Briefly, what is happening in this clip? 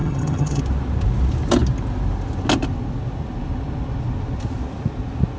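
Car cabin at low speed: a steady low engine and road rumble as the car rolls through a stop.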